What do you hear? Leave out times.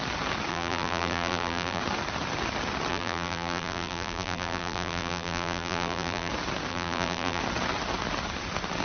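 Heavy rain pouring down onto pavement, a dense steady hiss with no let-up.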